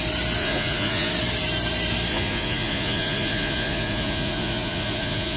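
Steady hiss with a thin, constant high whine underneath, unchanging throughout.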